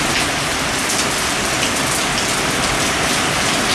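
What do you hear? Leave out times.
Heavy rain from a thunderstorm falling steadily.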